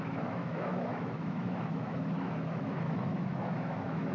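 P-61 Black Widow's twin radial piston engines droning steadily in flight.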